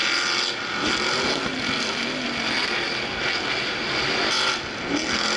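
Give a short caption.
Off-road race trucks' engines revving hard and passing by, their pitch rising and falling again and again as they accelerate and lift off.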